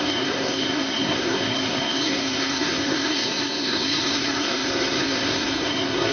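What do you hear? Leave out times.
Pressure washer running steadily at an even pitch: the motor's drone with a hiss over it, the sound of the pump working as water sprays on the driveway.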